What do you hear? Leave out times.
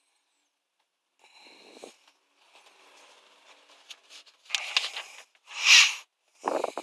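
Paper pages of a workshop manual being turned.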